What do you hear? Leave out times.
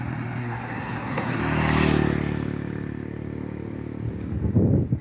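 A motor vehicle approaches and passes close by.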